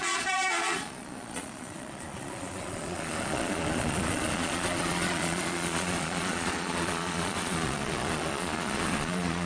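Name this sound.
bus horn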